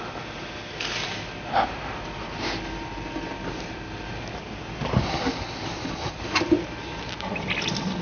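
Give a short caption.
Liquid running from a draft beer faucet into a pitcher as beer pushes the rinse water out of the cleaned line, with scattered clicks and knocks.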